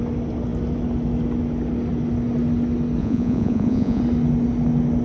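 Boat motor running at a steady speed, a constant hum over a low rumble as the boat moves across the water.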